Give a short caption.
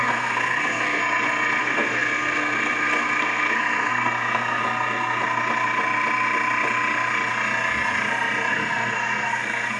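A 1.5-horsepower heavy-duty electric meat grinder running empty after cleaning, a steady motor hum and whine.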